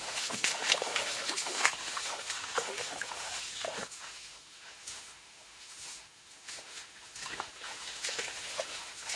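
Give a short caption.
Footsteps and brushing through undergrowth beside a shallow forest stream: irregular crackles and light splashes.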